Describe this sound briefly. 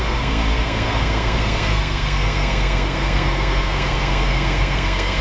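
Light aircraft's propeller engine running steadily, heard from inside the cockpit.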